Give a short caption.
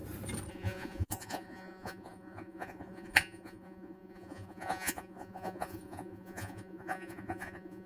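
A spanner clinking on a basin mixer tap's fixing nut and braided steel flexible connectors as the nut is tightened. Irregular metal clicks and rattles.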